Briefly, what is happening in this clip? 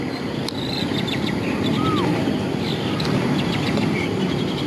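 Outdoor ambience.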